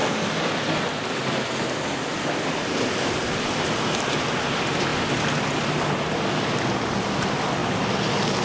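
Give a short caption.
Quad Mercury 400 outboards on a Midnight Express 43 center console running at speed, a steady engine drone over the rush of the wake and some wind noise.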